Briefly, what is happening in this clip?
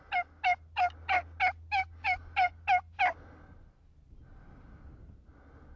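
Turkey call blown by the hunter.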